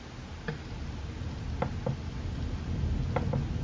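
Computer mouse clicking: one click, then two quick pairs of clicks, over a faint low room hum.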